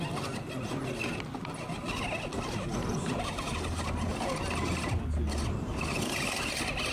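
RC scale crawler's electric motor and gear train whining as it claws up over rocks, turning harsh and crunchy near the end: grinding gears that the drivers put down to the pinion gear.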